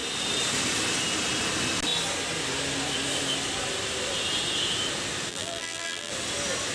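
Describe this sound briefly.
Busy road traffic heard from an overhead footbridge.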